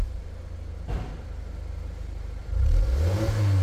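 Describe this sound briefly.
Mazda CX-5 engine heard through an HKS Legal Max axle-back exhaust with carbon tips. It runs at a steady idle.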